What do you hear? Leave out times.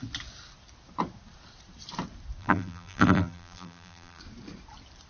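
Scattered knocks and clunks, with a scrape or two, from someone moving about in a small aluminium boat while handling a fishing rod and a landing net.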